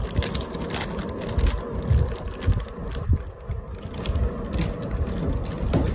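Plastic packet of gram flour crinkling and crackling as it is shaken out over a steel mixing bowl, with scattered soft knocks and one sharp tap about three seconds in.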